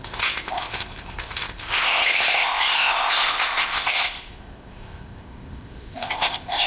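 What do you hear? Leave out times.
Small plastic toy cars clattering as they roll down a plastic zigzag ramp track and out onto a wooden board.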